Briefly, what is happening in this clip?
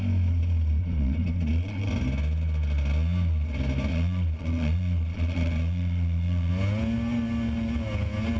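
Honda FL400 Pilot off-road buggy's single-cylinder four-stroke engine running under way, heard from the driver's seat.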